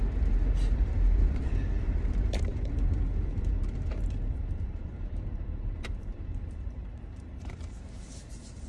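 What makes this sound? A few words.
car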